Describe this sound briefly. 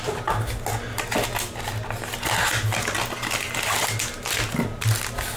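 Foil wrapper of a trading card pack crinkling and crackling irregularly as it is handled and torn open.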